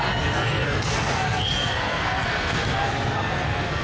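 Din of a busy multi-court volleyball hall: many voices echoing in the large room, with volleyballs bouncing and a few thuds around a second in.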